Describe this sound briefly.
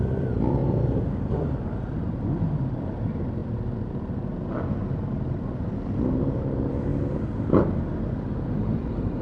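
Many motorcycle engines in a large group running and revving as the bikes pull away slowly in low gear, pitch rising and falling as riders blip the throttle.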